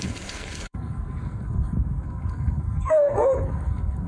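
Noisy rush of a hailstorm for about the first second, then it stops. A low rumble follows, with one short, wavering whine from a dog a little after three seconds.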